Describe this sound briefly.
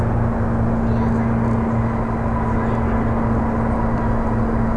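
Four-engine Boeing 747SP jet landing.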